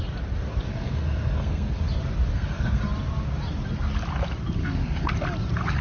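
Shallow stream water flowing over stones, with a steady low rumble. From about two-thirds of the way through, bare feet wade in the stream: short splashes and sloshes, with a brief wavering call over them.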